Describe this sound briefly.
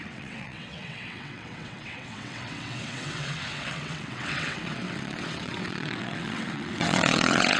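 Motocross bike engines running on the track, their pitch wavering as riders throttle and shift.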